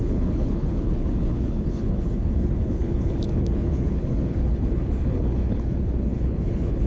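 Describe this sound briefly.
Steady, loud low rumble of street traffic.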